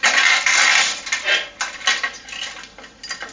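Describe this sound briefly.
Steel lifting chain clinking and rattling as it is handled and hooked onto an engine's lifting points.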